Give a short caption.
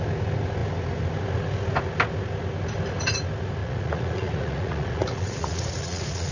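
Peeled shrimp sizzling as they fry in a hot nonstick frying pan.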